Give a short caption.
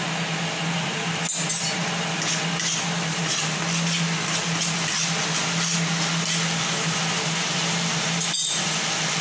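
Masala gravy sizzling as it fries in oil in a non-stick pan, over a steady low hum, with a few sharp clinks and scrapes of a metal spatula against the pan.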